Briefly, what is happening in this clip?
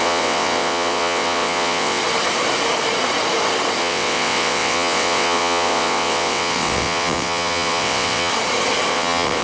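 DB Cargo Class 66 diesel locomotive, its two-stroke V12 working as it approaches hauling a freight train, growing steadily louder.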